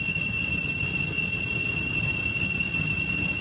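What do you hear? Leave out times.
Steady, high-pitched insect drone holding one even pitch without a break, typical of a cicada chorus in tropical woodland.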